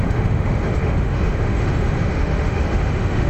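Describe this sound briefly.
Air rushing over the onboard camera's microphone as the AXN Floater-Jet RC plane flies low.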